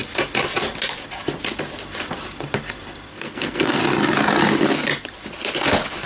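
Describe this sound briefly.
Snap-off utility knife cutting the packing tape on a cardboard box.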